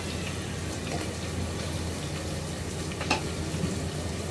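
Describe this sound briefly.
Sliced onions frying in oil in an aluminium pressure cooker on a gas burner: a steady sizzle over a low hum.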